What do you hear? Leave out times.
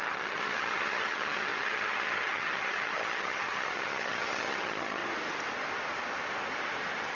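Steady rain falling on wet pavement, mixed with a vehicle's engine and tyre hiss.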